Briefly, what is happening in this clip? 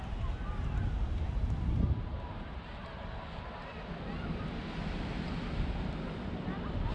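Wind rumbling on the microphone all through.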